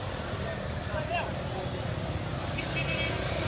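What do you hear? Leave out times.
Street noise: a steady low rumble of traffic and motorbikes, with distant voices.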